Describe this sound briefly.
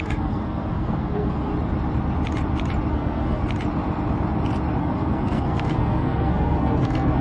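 Small diesel shunting locomotive running as it drives slowly past.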